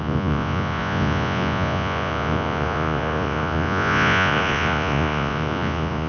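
A vehicle engine running steadily, with a swell of hiss about three and a half to four and a half seconds in that rises and fades.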